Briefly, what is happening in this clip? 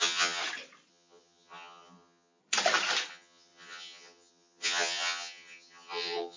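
Bathwater splashing and sloshing as a toddler slaps and moves in a filled bathtub, in irregular bursts.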